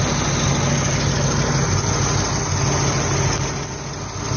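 1967 Cadillac Eldorado's original 429 cubic-inch V8 idling steadily, heard close to the open engine bay.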